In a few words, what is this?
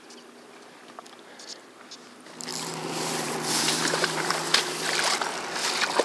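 footsteps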